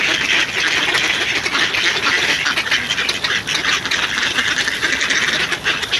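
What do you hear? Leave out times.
A large flock of mallards quacking and chattering continuously, many calls overlapping without a break.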